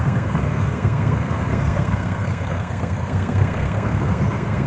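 Paddy combine harvester running steadily while it cuts rice: a constant low drone of engine and machinery.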